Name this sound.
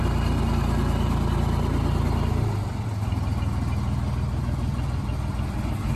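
boat engine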